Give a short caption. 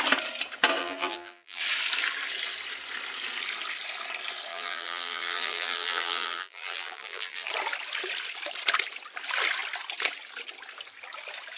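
Water splashing and sloshing in a metal pot as whole pomfret fish are rubbed and washed by hand, with small irregular splashes and knocks.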